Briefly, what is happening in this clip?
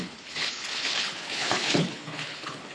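Plastic air-cushion packing film rustling and crinkling in irregular bursts as it is pulled and handled in a cardboard box.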